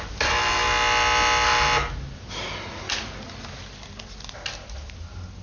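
Electric door buzzer sounding once, a steady harsh buzz lasting about a second and a half.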